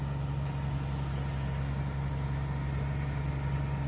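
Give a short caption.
Rice combine harvester's diesel engine running at a steady, unchanging drone.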